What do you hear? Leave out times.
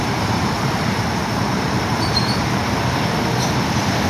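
Steady traffic and vehicle-engine noise: an even rumble and hiss with no distinct events.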